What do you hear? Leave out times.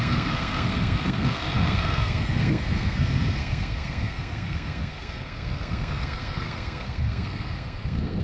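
1989 Yamaha Moto 4 250 ATV's single-cylinder engine running steadily at road speed, with heavy wind buffeting the microphone.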